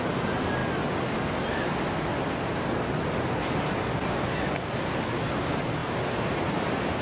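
Surf washing over a rocky shore, a steady rushing noise.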